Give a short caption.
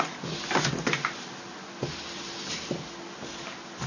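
Thick puzzle pieces being pulled apart, slid and set down on a mat: faint scattered taps and light knocks.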